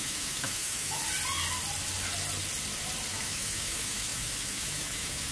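Tandoori-marinated chicken legs frying in butter and oil in a nonstick pan: a steady, soft sizzle.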